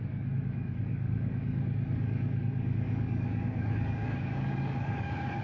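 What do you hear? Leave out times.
Eastbound BNSF intermodal freight train passing.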